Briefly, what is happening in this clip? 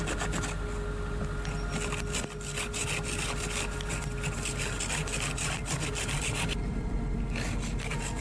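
Ice scraper scraping a layer of ice off a car windshield in quick repeated rasping strokes.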